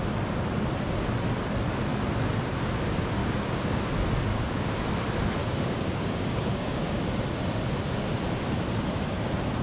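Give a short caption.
A river rushing over rocks.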